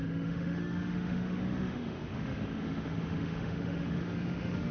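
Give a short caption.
Kawasaki Ninja 650's parallel-twin engine under hard acceleration, its note stepping at a few upshifts, with wind rush on the rider's microphone building as speed climbs.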